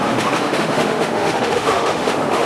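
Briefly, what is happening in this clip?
Drag-racing motorcycle engines running loudly, a steady, dense, rapid rattle with no clear rise or fall in pitch.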